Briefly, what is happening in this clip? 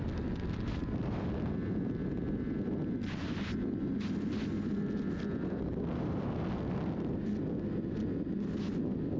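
Sport motorcycle's engine running hard at highway speed under heavy wind buffeting on the microphone.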